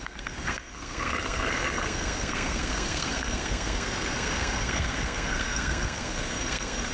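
Wind buffeting the microphone on a boat's open deck at sea: a steady low rumble that flutters unevenly, with a couple of short dropouts about half a second in.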